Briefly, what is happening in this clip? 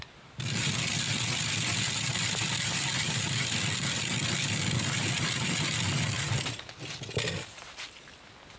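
Ice auger boring through lake ice.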